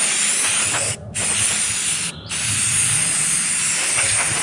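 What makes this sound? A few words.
spray paint can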